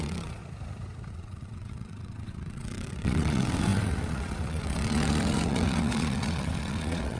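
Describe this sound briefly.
A vehicle engine running hard under load, its pitch rising and falling as it is revved.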